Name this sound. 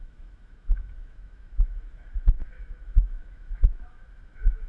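footsteps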